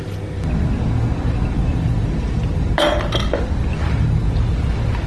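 Crockery and cutlery clinking as a plate with a fork and spoon, and then a cup, are set down on a table. There is a sharp ringing clink about three seconds in, a lighter one just after, and another sharp clink near the end, over a steady low rumble.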